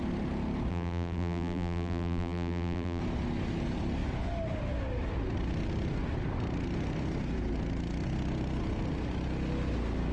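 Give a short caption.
Harbor Freight Predator 6.5 hp, 212cc single-cylinder four-stroke engine driving a homemade track sled.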